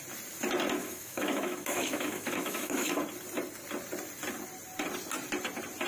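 Metal spoon scraping and knocking against an aluminium kadhai as grated cauliflower filling is stirred, in irregular clusters of strokes.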